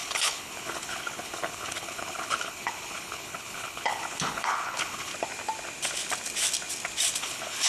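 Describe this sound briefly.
Clinks and knocks of kitchenware.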